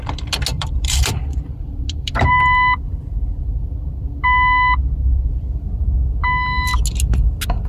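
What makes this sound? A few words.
car chime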